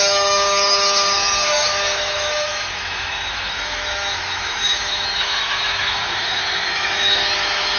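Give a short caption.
Wooden-door lock-hole and hinge-slot drilling machine at work.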